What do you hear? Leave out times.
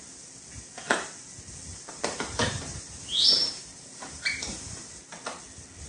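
Small rugs being shaken, flapped and dragged on a wooden dresser top: irregular soft thumps and rustles with a few sharper knocks.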